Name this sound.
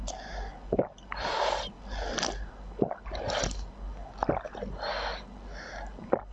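slurping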